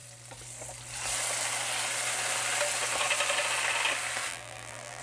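Chicken hitting hot oil in a pan and sizzling loudly, starting about a second in and dropping off suddenly near the end.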